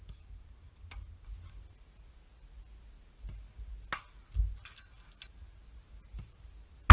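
A football hitting the goal net right beside the net-mounted camera: a sudden loud thud followed by about a second of rattling that dies away. Fainter knocks and a low thump come before it, about halfway through.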